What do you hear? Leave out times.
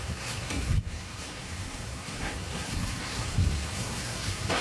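Steady, hissing room noise with a fluctuating low rumble and a few scattered knocks and rustles while people move about a church sanctuary.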